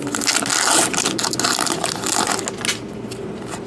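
Foil wrapper of a trading-card pack crinkling and crumpling as it is handled and opened, a run of crackly bursts for the first two and a half seconds or so, then quieter.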